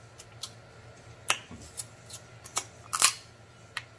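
Shrimp shell being peeled by gloved fingers: a few crisp snaps and crackles, the loudest about three seconds in, over a faint low hum.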